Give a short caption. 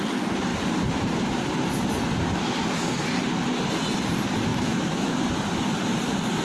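Steady background room noise: an even hiss with a faint low hum beneath it, unchanging throughout.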